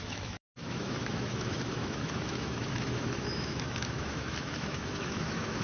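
Steady rain and wet-road noise, broken by a brief dropout about half a second in.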